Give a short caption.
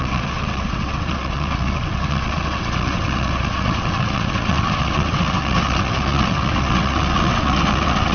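Tractor with a front-mounted reaper cutting paddy.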